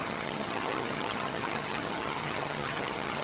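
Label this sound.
waterfall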